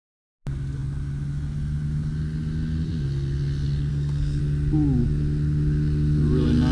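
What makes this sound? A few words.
engine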